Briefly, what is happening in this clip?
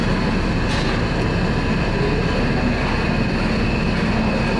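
Steady mechanical rumble with a constant hum, unbroken throughout, with a few brief clicks.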